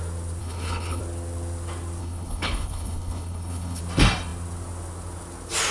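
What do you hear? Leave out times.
A weightlifter's forceful exhalations while lifting a barbell.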